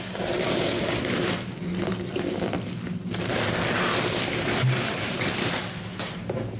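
Plastic shrink-wrap crinkling as it is peeled and pulled off a large hardcover book, in two bouts.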